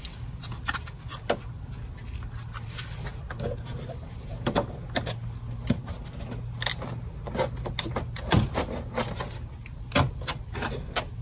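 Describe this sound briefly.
Slip-on splash guard being fitted by hand onto a car's front wheel-arch lip: scattered clicks, knocks and scraping over a low steady rumble.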